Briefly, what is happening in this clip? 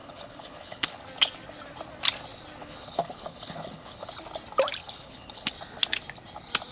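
Forest insects droning in a steady high tone, with short splashes and knocks of hands working in shallow stream water scattered throughout.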